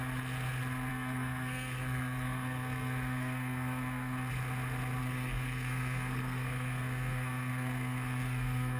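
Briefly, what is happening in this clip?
RC model airplane's motor and propeller running at high throttle, a loud steady hum close to the nose-mounted camera.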